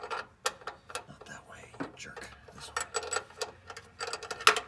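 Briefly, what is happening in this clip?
Irregular small metal clicks and taps as a wrench and fingers work a clutch hard-line fitting, trying to thread it into its connector.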